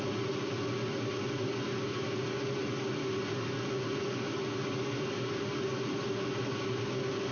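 Laser engraver's exhaust fan running with a loud, steady hum and rush of air. Near the end, a rapid even ticking joins in as the laser head starts to travel.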